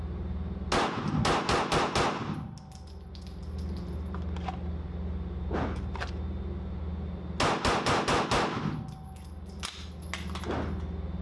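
Gen 4 Glock 17 9mm pistol fired in two quick strings of five shots, about six seconds apart, each shot ringing in the indoor range. A few fainter single shots fall between and after the strings, over a steady low hum.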